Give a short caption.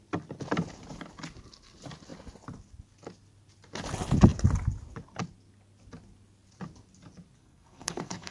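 Steller's jays coming and going at a tabletop peanut feeder: scattered taps and scratches of feet and bills on the board.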